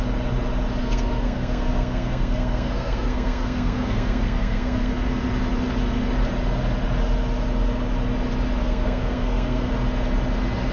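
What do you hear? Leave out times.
John Deere 5100M tractor's diesel engine running steadily at a constant speed, a continuous low drone with no change in pitch.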